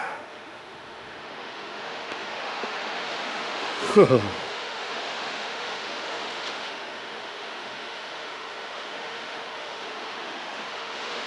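Steady rushing of a river running over rocks in the canyon below; it swells a little over the first couple of seconds, then holds even.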